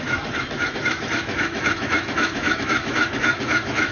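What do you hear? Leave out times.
Dobosen CNC channel-letter bending machine running, its motors feeding and bending metal strip with a steady, rapidly pulsing whine.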